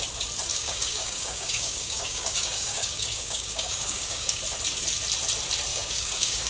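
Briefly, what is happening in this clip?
Chickens clucking and calling on and off over a steady hiss of water running from a garden hose.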